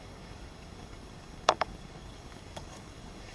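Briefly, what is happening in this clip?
A few sharp, isolated clicks and knocks.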